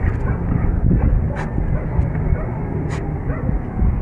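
A dog barking, over a steady low rumble of wind on the microphone.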